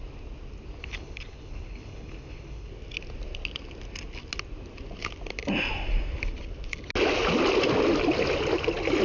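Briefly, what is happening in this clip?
A few light clicks of pliers working a hook out of a fish's mouth.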